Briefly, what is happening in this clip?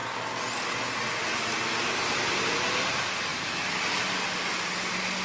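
City street traffic: a steady wash of road noise from passing vehicles.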